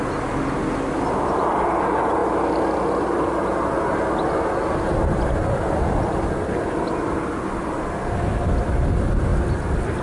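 Outdoor wind noise on the microphone: a steady rushing that swells about a second in, with irregular low buffeting gusts in the second half.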